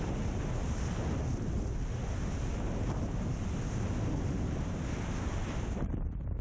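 Freefall airstream rushing over a skydiver's helmet-camera microphone as loud, steady wind noise. About five and a half seconds in it suddenly drops to an uneven, buffeting rush as the parachute deploys and the fall slows.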